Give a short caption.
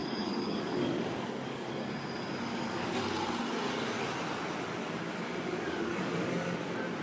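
Diesel engines of farm tractors driving past one after another in a steady stream, their running note rising and falling as each comes and goes.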